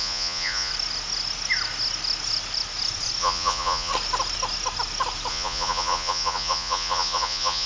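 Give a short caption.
Steady, pulsing trill of insects.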